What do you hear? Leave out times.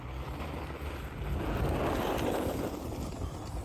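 Arrma Fireteam 6S RC truck driving on rough, gritty asphalt.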